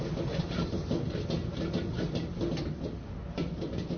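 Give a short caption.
Metal ladle scraping and clanking against a wok as fried rice is stir-fried, a rapid clatter of strikes over a steady gas-burner rumble and sizzle.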